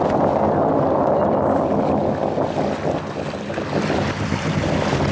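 Steady wind rushing on the microphone, with small waves lapping in shallow sea water.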